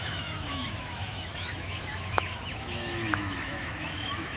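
Rural outdoor ambience: many birds chirping and calling, over a steady high-pitched insect drone. Two short sharp clicks sound, one about two and a half seconds in and another about a second later.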